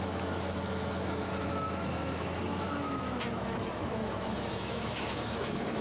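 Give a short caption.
A load of rock tipped from a Caterpillar 992K wheel loader's bucket into a haul truck's bed.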